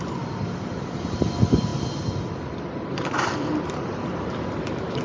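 Vsett 10+ dual-hub-motor electric scooter rolling slowly over concrete sidewalk: steady tyre and road rumble with a faint steady whine, a couple of knocks about one and a half seconds in and a short hiss past the halfway point.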